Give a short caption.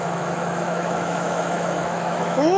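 Steady engine noise of a vehicle running close by.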